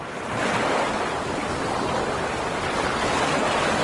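Steady rush of waves and wind, fading in over the first half second.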